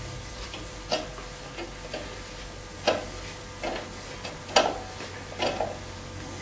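A small hand tool clicking and scraping against metal parts at a bench vise: a few irregular light ticks, spaced a second or so apart, over a low steady hum.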